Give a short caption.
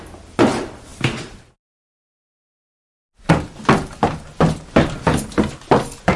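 Footsteps on stairs.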